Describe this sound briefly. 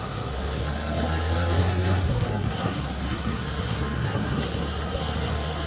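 Bajaj V15's single-cylinder engine running as the motorcycle is ridden through a flooded road.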